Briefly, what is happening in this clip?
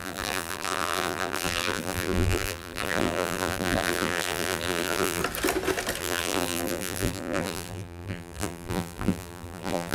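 A cardboard trading-card box being opened by hand and its wrapped packs pulled out and set down on a table: rustling and scraping of cardboard and pack wrappers.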